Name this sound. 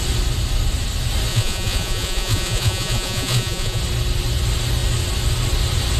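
aerosol spray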